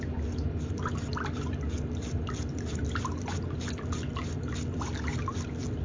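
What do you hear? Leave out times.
A nail file drawn across toenails in short, irregular strokes, giving faint light scratches and ticks over a steady low hum.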